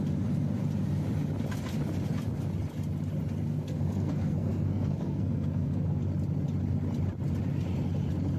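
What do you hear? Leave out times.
Truck engine running steadily at cruising speed with road noise, heard from inside the cab as a continuous low drone.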